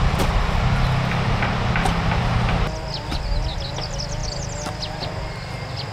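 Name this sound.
hoe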